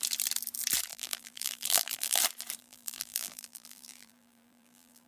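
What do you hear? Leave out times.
Foil wrapper of a 2020 Panini Chronicles baseball card pack crinkling and crackling as the cards are slid out of it and handled.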